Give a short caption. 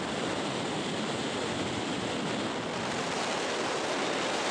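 Steady wind rushing over a camera microphone during flight under a ram-air parachute canopy.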